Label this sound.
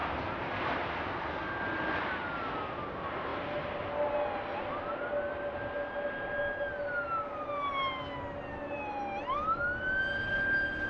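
jet aircraft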